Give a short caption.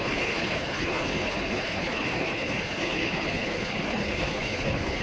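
Hydraulic knuckle-boom brick loader crane running as its boom and hydraulic brick grabber move a stack of bricks: a steady mechanical rush with a faint high whine.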